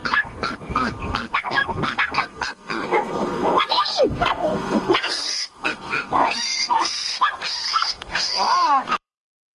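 Chihuahua barking and yipping in rapid bursts at a young wild boar piglet, with pig grunts and squeals mixed in. The sound cuts off suddenly just before the end.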